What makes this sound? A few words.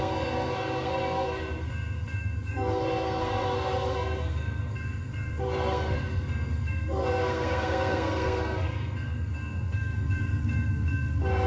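train horn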